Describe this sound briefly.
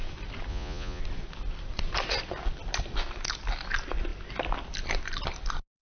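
Close-miked eating sounds: biting and chewing a Chinese blood sausage, with many wet mouth clicks and smacks in quick succession.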